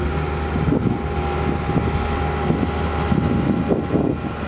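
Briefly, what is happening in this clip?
Kubota diesel engine of a 2007 Bobcat S185 skid steer running steadily while the machine is driven.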